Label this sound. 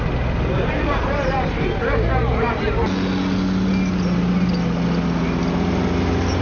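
skidder engine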